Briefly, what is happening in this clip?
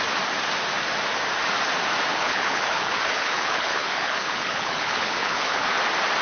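Heavy tropical thunderstorm rain falling steadily, quite loud, with no thunder clap standing out.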